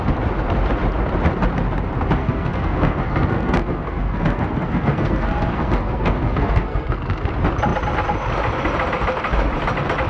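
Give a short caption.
Roller coaster ride soundtrack played over speakers inside an inflatable planetarium dome: a steady rumble and rattle of the coaster car running along its track, with many short clicks.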